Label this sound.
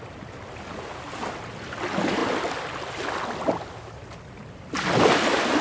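sea waves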